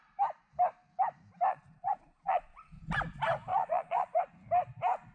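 A harnessed Samoyed sled dog barking repeatedly in excitement before the team sets off, short sharp barks about two a second that quicken about halfway through.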